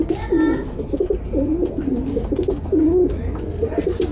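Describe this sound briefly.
Domestic racing pigeons cooing, low warbling coos repeating over and over.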